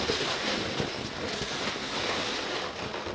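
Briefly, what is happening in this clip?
A sled dragged through deep snow, a steady scraping hiss with crunching footsteps, fading as it is pulled away.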